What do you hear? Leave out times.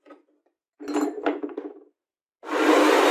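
A few short handling knocks and scrapes.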